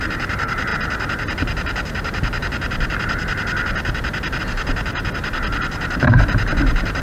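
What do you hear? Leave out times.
Spirit box radio scanner sweeping through stations: a steady hiss of static, chopped in fast pulses.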